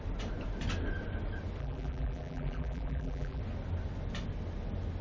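Steady low rumble of a Z2ABCMg-FPS passenger coach running on the rails, heard from inside a first-class compartment, with a few sharp clicks from the wheels over the track, three in all.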